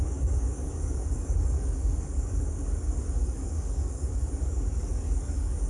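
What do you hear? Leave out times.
Wind buffeting the microphone: a steady, fluttering low rumble with an even hiss above it.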